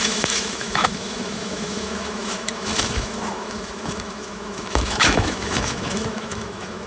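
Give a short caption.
Swarm of Asian honeybees buzzing in a steady drone around their comb as it is cut from a branch. The drone is broken by sharp snips and snaps from shears and twigs.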